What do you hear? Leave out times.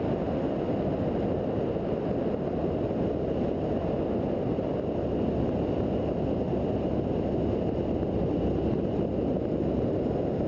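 Cessna 172R's four-cylinder Lycoming engine and propeller running steadily with rushing wind noise, through final approach and landing on the runway.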